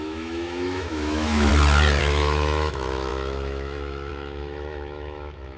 Jacksons Ln, Scarborough, UK - olivers mount road racing ... 2021 ...
bob smith spring cup ... twins group B ... dpa 4060s to MixPre3 ...